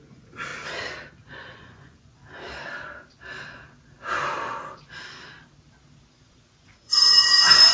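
A woman breathing hard in short, quick puffs while she holds her arms out and circles them, worn out near the end of the set. About six and a half seconds in, a loud bell-like timer tone rings for just over a second, signalling the end of the work interval.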